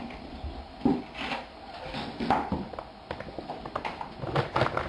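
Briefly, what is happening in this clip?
Metal dog food bowls clattering and knocking as they are handled and set down on a wooden floor: a string of short, irregular knocks and clinks, several of them sharp and loud.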